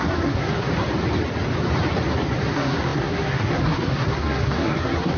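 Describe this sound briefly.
Goods train of boxcar wagons crossing a steel truss railway bridge overhead: the steady, loud noise of the wagons rolling over the bridge.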